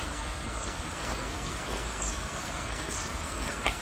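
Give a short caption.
Crickets trilling steadily in the grass, with scattered short high chirps.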